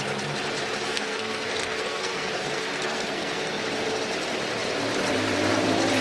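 An engine running steadily in the background, a little louder near the end.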